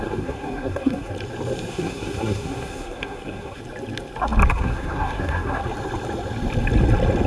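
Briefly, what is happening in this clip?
Scuba regulator breathing underwater.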